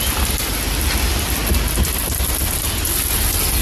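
Garden hose spray nozzle wetting down a stone wall: a steady hiss and patter of water spattering on the stonework.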